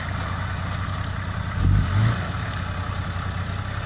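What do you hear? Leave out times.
Off-road 4x4 engine running on a muddy track.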